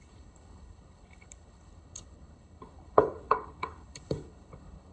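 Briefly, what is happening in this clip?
Kitchen handling sounds from making green onion kimchi.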